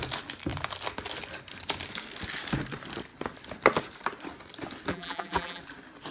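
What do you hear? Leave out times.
Cardboard and paper packaging being cut with scissors, torn open and handled: irregular crinkling, tearing and rustling with occasional sharp knocks.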